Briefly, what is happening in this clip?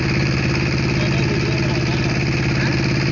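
A boat's single-cylinder diesel engine running steadily at a constant speed.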